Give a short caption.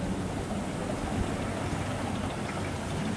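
Maxxi Bimo 102L rice combine harvester running steadily as it cuts and threshes standing rice: a dense, even engine-and-machinery noise with no breaks.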